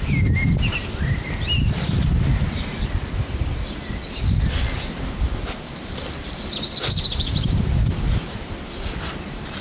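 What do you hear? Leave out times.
A dog sniffing and scuffling with its nose pushed into a hole in the undergrowth, in irregular bursts, while small birds chirp a few times in the background.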